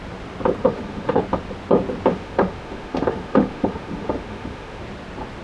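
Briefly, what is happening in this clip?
Irregular light plastic clicks and knocks of a headlight bulb and hand fumbling against the back of a Toyota Prius headlight housing, feeling for the socket hole to seat the bulb.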